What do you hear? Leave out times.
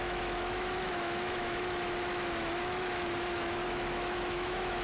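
Electric motor and propeller of an FPV model aircraft running at steady throttle, one constant tone over a steady hiss of wind and noise.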